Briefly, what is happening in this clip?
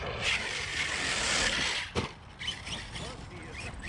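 Arrma Kraton 6S RC truck running over dirt and gravel: a steady rush of tyre and wind noise.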